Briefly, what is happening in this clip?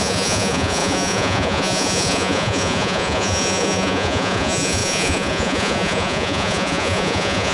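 Freight train of autorack cars rolling past, a steady noise of steel wheels running on the rails.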